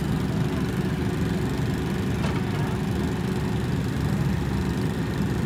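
JCB backhoe loader's diesel engine running steadily while the backhoe arm digs.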